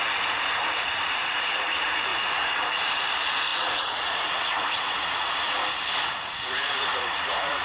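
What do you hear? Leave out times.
Tecsun R9012 portable shortwave receiver's speaker giving out a steady hiss of static on the 80-metre band.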